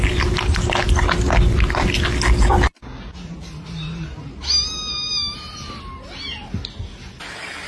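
Kittens lapping milk from a metal bowl: a quick, irregular run of wet clicks. After a sudden cut, a kitten gives one high meow that falls slightly at its end, and then a fainter second call.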